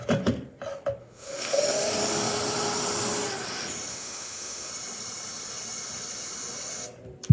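Bathroom sink tap running water into a plastic O2COOL misting-fan water bottle, starting about one and a half seconds in after a few clicks of handling the bottle. The flow is louder at first, settles to a quieter steady stream, and is shut off shortly before the end.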